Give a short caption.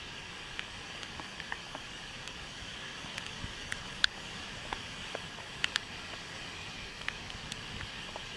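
Floodwater rushing steadily over a spillway.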